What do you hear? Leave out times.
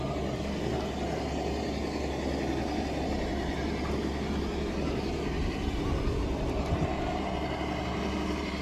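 A Traxxas TRX-4 RC crawler's electric motor and geared drivetrain whirring steadily as it crawls over rocks and wooden planks.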